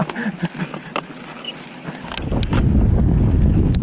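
Mountain bike rolling fast down a dirt singletrack, recorded by a handlebar-mounted camera: a few clicks and rattles, then, about two seconds in, loud low rumble from wind buffeting the microphone and the tyres on the trail as the bike picks up speed.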